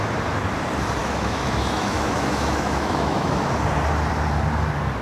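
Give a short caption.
Steady road traffic noise from nearby city streets.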